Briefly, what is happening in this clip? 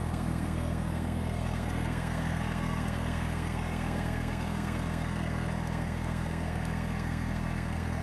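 Massey Ferguson GC1723E compact tractor's three-cylinder diesel engine running steadily at a constant speed, heard from the driver's seat while the front loader is working.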